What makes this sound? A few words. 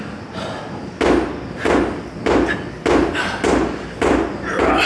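thuds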